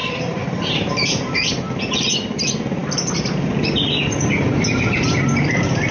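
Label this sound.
songbird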